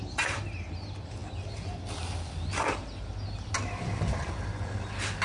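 Small improvised cement mixer running, a steady low hum with a sharp knock about every two and a half seconds.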